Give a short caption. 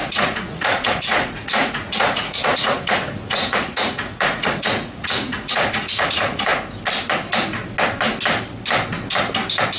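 Rhythmic percussion played on school desks and classroom objects.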